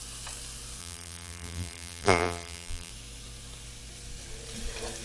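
Diced onion sizzling in hot olive oil in an electric frying pan, a steady hiss, with one sharp knock about two seconds in.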